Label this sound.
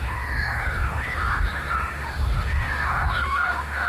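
geese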